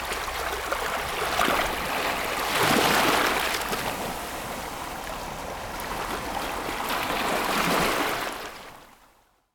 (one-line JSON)
{"title": "Peníscola, Castelló, Spain - LIQUID WAVE Calm Sea, Laps, Water on Rocks, Fizzy, 0.2m", "date": "2018-08-05 17:30:00", "description": "Peníscola, SPAIN\nNatural Park of Serra d'Irta - Coves\nREC: Sony PCM-D100 ORTF", "latitude": "40.27", "longitude": "0.32", "timezone": "GMT+1"}